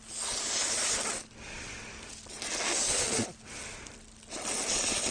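A person slurping long glass noodles (dangmyeon) into the mouth, three slurps each about a second long.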